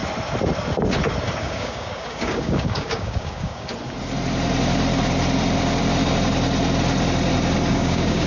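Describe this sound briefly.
Steady drone of a Fendt 311 tractor's engine heard from inside the cab.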